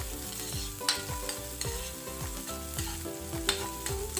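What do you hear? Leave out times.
Chopped onions and garlic sizzling in hot oil in a metal wok while a metal spatula stirs them, clacking and scraping against the pan many times at an irregular pace.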